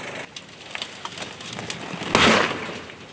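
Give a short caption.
A car engine starts and runs as the tyre rolls over a cardboard box of Skittles candy, with a burst of crunching and cracking and an engine note that rises and falls. Several more sharp cracks and crunches follow later on.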